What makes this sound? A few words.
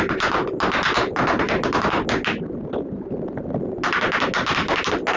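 mallet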